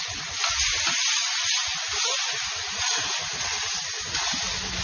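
Steaks sizzling on a flat metal griddle plate over a wood fire: a steady hiss of searing meat as tongs turn the pieces.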